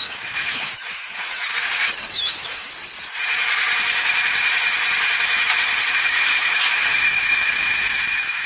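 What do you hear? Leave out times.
Table saw ripping a long wooden board along the fence: a steady, loud cutting noise with a high whine. Two stretches carry high squeals that swoop down and back up in pitch.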